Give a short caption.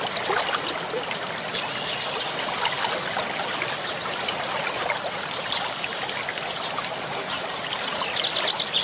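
Steady outdoor hiss from a stork-nest webcam's microphone.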